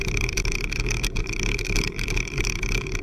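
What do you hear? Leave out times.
Steady wind and road noise picked up by a bicycle-mounted camera riding a wet road in the rain.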